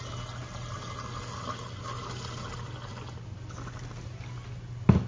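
Homemade sports drink poured from a bottle into a cut-glass tumbler, a steady pour as the glass fills. A single sharp knock about four and a half seconds in.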